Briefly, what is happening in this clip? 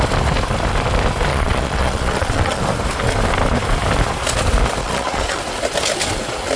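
Motorcycle being ridden on a rough dirt road: engine running under a steady rush of wind and road rumble.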